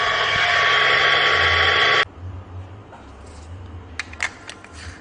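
Electric espresso grinder running, grinding coffee into a portafilter, then cutting off suddenly about two seconds in. After it stops come a few light metal clicks and knocks as the portafilter and a distribution tool are handled.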